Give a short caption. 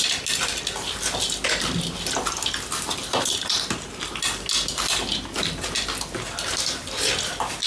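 Hand-eating rice and curry from a steel plate: fingers mixing the wet rice and scraping the metal plate, with chewing and lip-smacking, as a string of irregular sticky clicks.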